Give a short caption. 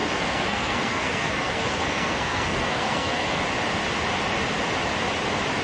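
Dam spillway release: water spilling over the dam crest in thin curtains and falling into the pool below, a steady, unbroken rush of falling water.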